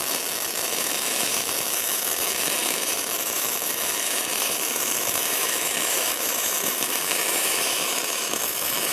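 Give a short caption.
WR0-250 gasless flux-cored wire welder running a fillet weld on steel plate: the arc sizzles steadily.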